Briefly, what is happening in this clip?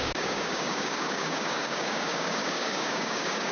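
Rio Grande rapids rushing over rocks in a steady broad roar.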